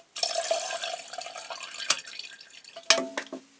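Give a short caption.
Chopped leafy greens washed by hand in a steel plate of water.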